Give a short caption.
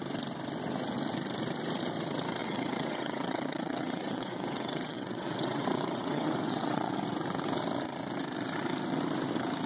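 Several GP-class racing lawn mowers, factory stock single-cylinder engines governed to 3650 rpm, running together as they circle the track, a steady overlapping engine noise.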